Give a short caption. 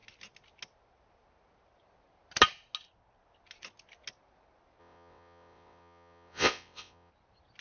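FX Impact MK2 pre-charged pneumatic air rifle firing .177 JSB Heavy pellets.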